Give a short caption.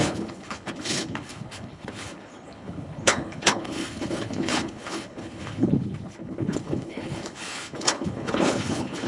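Corrugated tin roofing sheet being shifted and pushed down into place by hand, giving scattered knocks, rattles and scrapes of the thin metal.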